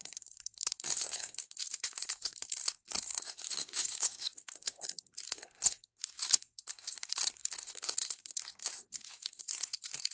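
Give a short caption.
Clear plastic trading-card pack wrapper crinkling and crackling as it is handled, with cards flicked and slid through the fingers, as irregular rustling and clicks.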